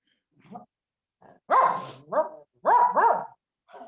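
A dog barking, a short run of about four barks starting about one and a half seconds in, the last two in quick succession, heard through a participant's microphone on a video call.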